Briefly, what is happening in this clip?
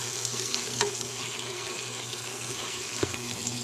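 Meat and vegetables sizzling as they are stir-fried in a nonstick wok, a steady frying hiss with a few sharp clicks of the spatula knocking against the pan.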